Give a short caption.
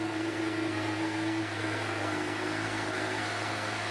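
2015 Suzuki GSX-R750's inline-four engine with an aftermarket exhaust: a few faint clicks.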